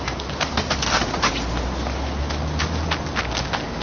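A sharp knock right at the start, then scattered light crunching footsteps on wood-chip mulch over a low rumble.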